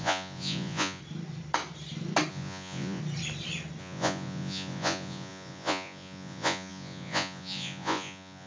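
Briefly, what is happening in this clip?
Butcher's cleaver chopping into a beef front leg on a wooden chopping block.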